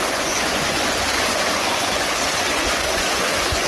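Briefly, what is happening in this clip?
Shallow river water running steadily over rocks.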